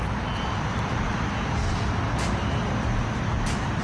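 Steady low outdoor rumble, with two short sharp clicks about two and a half and three and a half seconds in.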